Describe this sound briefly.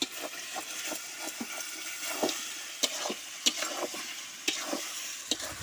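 Chicken curry being stirred and mixed, a metal spatula scraping and clinking irregularly against the pan, with some sizzling underneath.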